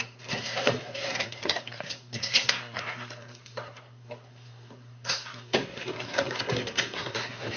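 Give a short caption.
Handling noise from water-cooling tubing and a metal hard-drive tray being pulled out of a steel test bench.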